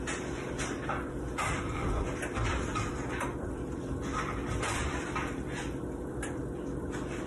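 A few scattered light clicks and knocks, the clearest about one and a half seconds in and again near five seconds, over a low steady hum: small household handling sounds in a kitchen.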